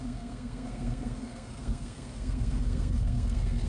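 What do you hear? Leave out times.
Plymouth Duster engine running at low speed as the car rolls slowly past.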